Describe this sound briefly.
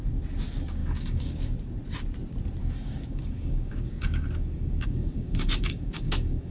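A Lightning cable being handled on a desk.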